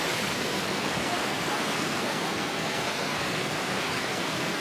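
Steady, even rush of water on a FlowRider surf simulator: the pumped sheet of water pouring over the ride surface and breaking into whitewater.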